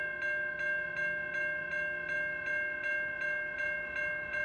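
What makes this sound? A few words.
crossing bell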